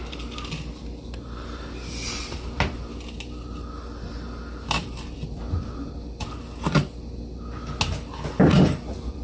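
Knife slicing along a bonnethead shark fillet on a plastic cutting board, with a few scattered sharp clicks and knocks; the loudest comes about eight and a half seconds in.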